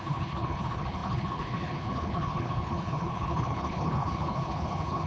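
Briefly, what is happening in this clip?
Electric model trains running on a layout: a steady rumble of wheels on the track with a motor hum and a steady high whine.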